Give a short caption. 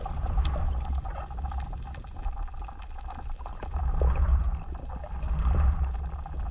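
Underwater water noise picked up by a camera mounted on a speargun: a steady low rumble as it moves through the water.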